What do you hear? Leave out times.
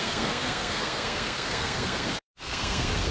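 Peričnik waterfall plunging onto rocks: a steady, heavy rush of falling water, with low rumbling buffets.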